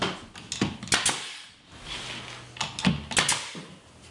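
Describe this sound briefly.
Work on wooden trim: scattered knocks, taps and clicks, a few of them sharp.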